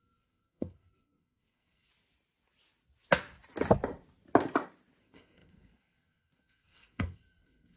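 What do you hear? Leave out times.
Firewood being split with a hatchet on a stone chopping block, with split pieces knocking as they are handled and set down: sharp wooden knocks, irregularly spaced.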